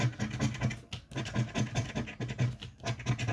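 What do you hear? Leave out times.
A coin-shaped scratcher token scraping the coating off a scratch-off lottery ticket in rapid back-and-forth strokes.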